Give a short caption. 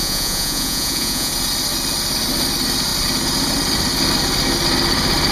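Engine of a TimberGriz portable band sawmill running steadily as its band blade saws through red cedar.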